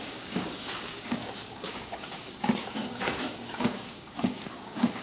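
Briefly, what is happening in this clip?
Horse chewing hay with its muzzle down in a hanging feed bin.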